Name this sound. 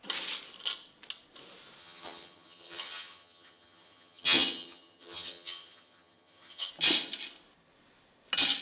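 pouring water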